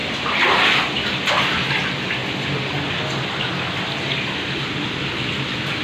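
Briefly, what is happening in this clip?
Bare feet splashing through shallow running water over rock.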